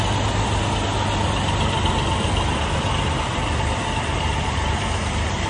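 An engine idling, a steady low rumble with no change in speed.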